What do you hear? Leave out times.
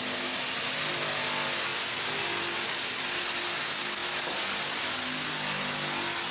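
A power cutting tool's motor running steadily with a high whine while the old windshield's urethane seal is cut out.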